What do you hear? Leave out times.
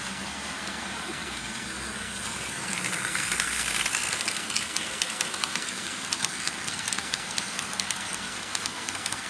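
OO-gauge model train running on the layout's track, a steady mechanical running noise with a faint ticking of wheels on the rails.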